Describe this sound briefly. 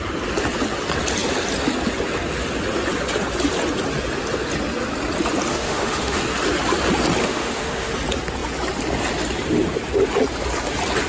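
Seawater sloshing steadily against a concrete harbour wall, with a few small knocks from handling.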